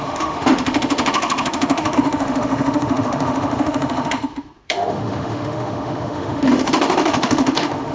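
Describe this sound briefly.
Electric stainless-steel vegetable slicer running: a steady motor hum with the rattle of its spinning cutting disc, growing louder and busier in stretches as vegetables are pushed through and cut.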